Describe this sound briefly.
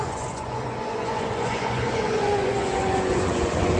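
A motor vehicle's engine running.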